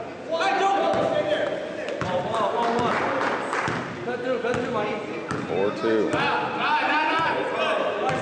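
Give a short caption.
A basketball being dribbled on a gym floor, repeated bounces under people's voices calling out in the gym.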